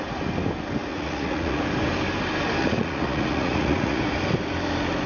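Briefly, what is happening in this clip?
Wind buffeting the microphone over the steady drone of a small workboat's engine as it runs across the harbour at speed, trailing a wake.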